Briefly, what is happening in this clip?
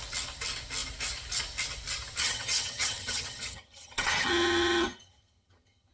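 Hand tools working on an engine stand: irregular metal clatter.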